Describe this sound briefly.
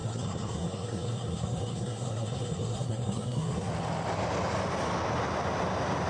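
Scania R580's V8 diesel running under way through an open, unsilenced exhaust pipe, with tyre and road noise.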